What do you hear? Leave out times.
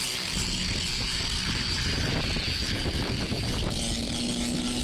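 Strong storm wind buffeting the microphone.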